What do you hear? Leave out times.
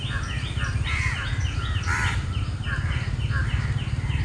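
Birds calling and chirping along a forest creek, crows cawing among them, with many short calls scattered throughout. A steady low rumble runs underneath.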